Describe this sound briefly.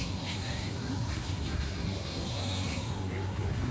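Short high-pitched animal calls scattered over a steady low rumble.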